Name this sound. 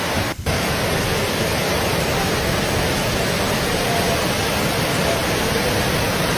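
rain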